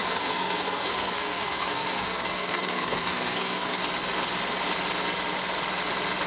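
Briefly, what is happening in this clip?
1987 Ford LGT14D garden tractor's three-cylinder Japanese diesel engine cold-started after sitting all winter, glow plugs preheated.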